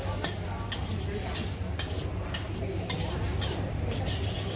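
Char koay teow (flat rice noodles) sizzling in a wok over a gas burner while a metal spatula stirs and scrapes it, knocking against the wok about twice a second. A steady low rumble runs underneath.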